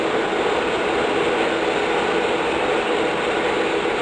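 Steady machinery hum with an even hiss and a faint low drone, unchanging throughout, from equipment running on and around the CNC router.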